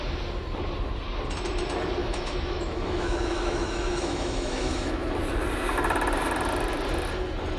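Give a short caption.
Designed machine ambience for a steam-powered flying craft: a steady low mechanical rumble.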